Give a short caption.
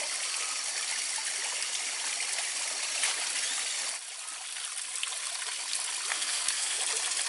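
Water trickling and dripping from a fine-mesh lift net as it is raised out of a pond, with scattered drips and small splashes.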